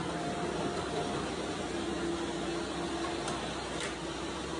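Shark Lift-Away vacuum running steadily as it is pushed under a chair, with a sharp knock about three and a half seconds in. Near the end the motor is switched off and its whine falls away as it spins down.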